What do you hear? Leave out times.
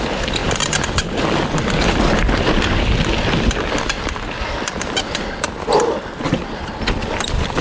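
Cannondale Scalpel full-suspension mountain bike with a Lefty fork riding down a dirt trail: tyres rumbling over the ground, with fast, irregular rattling, clicking and squeaking from the bike over the bumps. The squeaks show a bike in need of servicing.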